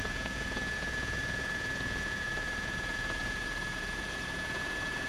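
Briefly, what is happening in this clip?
Helicopter in flight heard from inside the cabin: the rotor and turbine engine run steadily, with a constant high turbine whine over a low rumble.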